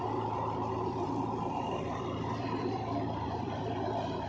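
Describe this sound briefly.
Tractor-driven wheat thresher running steadily while wheat sheaves are fed in: a constant mechanical drone with a low hum beneath and a loud rushing noise above it.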